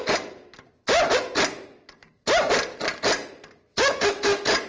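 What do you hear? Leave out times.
Snap-on impact wrench snugging the rear axle shaft flange bolts one after another in a crisscross order.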